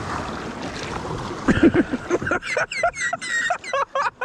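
Rushing, splashing water around a canoe running a stretch of rapids. About halfway through, the paddlers break into loud, wordless shouts and exclamations.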